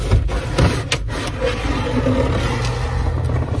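Cardboard cake box being handled and opened, with a few sharp knocks in the first second and then soft scraping and rubbing. A steady low hum runs underneath.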